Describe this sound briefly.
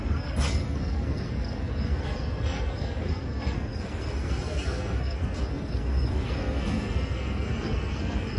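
Union Pacific intermodal freight train's double-stack well cars rolling past: a steady rumble of steel wheels on the rails, with a faint high ticking repeating at an even pace.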